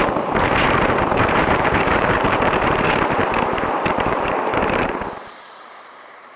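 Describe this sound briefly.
Radio-controlled model jet running with a steady high whine. Its sound swells as it flies past.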